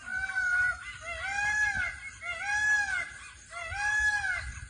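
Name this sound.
bird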